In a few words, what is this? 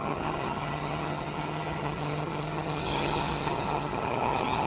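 milling machine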